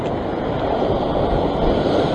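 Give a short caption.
Steady rush of ocean surf washing over a rock ledge, mixed with wind noise on the microphone.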